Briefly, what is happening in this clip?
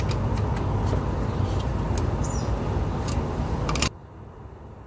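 Light metallic clicks of needle-nose pliers working at a brake hose fitting, over a steady low background rumble, with a couple of faint high bird chirps.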